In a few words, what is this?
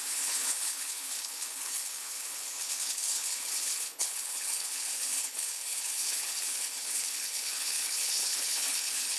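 MIG welder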